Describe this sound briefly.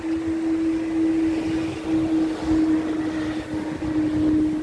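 A vehicle engine running close by.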